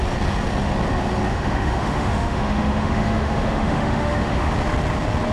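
Sport motorcycle under way at a steady speed: wind rushing over the helmet microphone, with the engine's steady drone underneath, its pitch creeping up slightly near the end.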